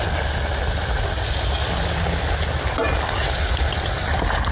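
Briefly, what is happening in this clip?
Whole chicken sizzling and bubbling in a wok over a wood fire, a steady frying hiss with a couple of sharp clicks.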